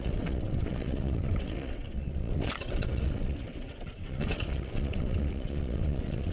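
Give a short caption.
Mountain bike riding fast down a dirt forest trail: a steady low rumbling noise from the ride, broken several times by sharp clacks and rattles as the bike hits bumps.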